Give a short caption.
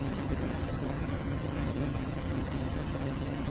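Steady hum and hiss of courtroom room tone, with one constant pitched tone held throughout.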